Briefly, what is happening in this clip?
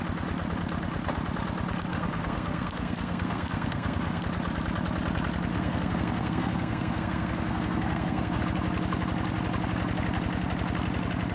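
Single-cylinder diesel engine of a Quick G1000 two-wheel hand tractor running steadily under load as it drags its plough and cage wheels through flooded paddy mud.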